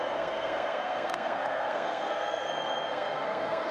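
Steady crowd noise from a football stadium, an even mass of many voices, with a thin high tone held through most of it.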